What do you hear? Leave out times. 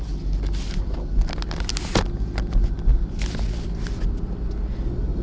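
A car driving, heard from inside the cabin: a steady low rumble of engine and road.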